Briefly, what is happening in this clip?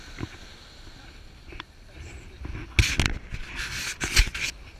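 Small waves washing onto a sandy shore, with wind rumbling on the microphone.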